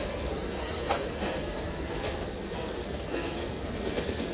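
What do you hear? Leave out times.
Freight train of coal hopper cars rolling past close by.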